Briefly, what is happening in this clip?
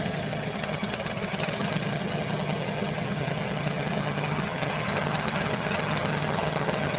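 AC Cobra's V8 running at low speed through its side-exit exhaust pipes as the car is driven off.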